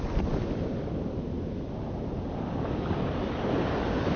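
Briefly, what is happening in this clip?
Ocean surf washing in over the sand: a continuous rush of foamy swash, with wind buffeting the microphone.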